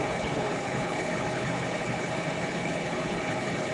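A steady mechanical drone with hiss and a few faint held tones, unchanging in level.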